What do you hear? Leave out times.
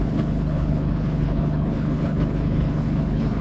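River boat's engine running steadily: a constant low drone that holds one pitch throughout.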